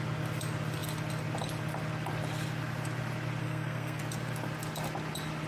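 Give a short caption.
Scattered light metallic clicks and rattles from a springy metal clamp lamp being handled and clamped back in place, over a steady low hum.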